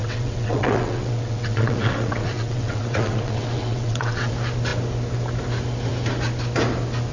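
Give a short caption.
Razor blade scraping and scratching wet paint on illustration board in short, irregular strokes.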